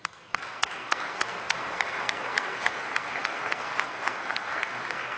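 Audience applauding, with one person's claps close to the microphone standing out as sharp, even claps about three a second.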